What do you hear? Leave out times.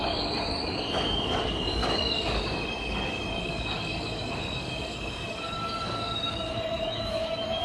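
New York City Subway R160A-1 train braking into a station and slowing to a stop.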